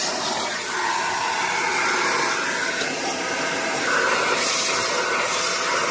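Vacuum cleaner running, its hose nozzle sucking up dirt and debris from a bare sheet-metal car floor, the tone of the suction shifting as the nozzle moves over metal and plastic. A few sharp clicks near the start.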